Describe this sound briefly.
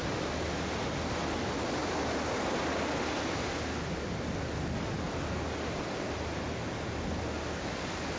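Ocean surf breaking just offshore and washing up the sand at the water's edge: a loud, continuous rushing that swells and eases only a little.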